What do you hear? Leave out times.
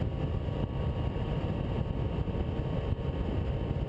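Heavy wind rumbling over the microphone on a motorcycle riding at a steady highway speed in a strong, gusting crosswind. The engine holds a steady, unchanging note underneath.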